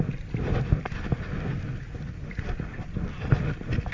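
Double-bladed kayak paddle dipping and splashing with each stroke, several short sharp strikes, over a steady rumble of wind on the microphone.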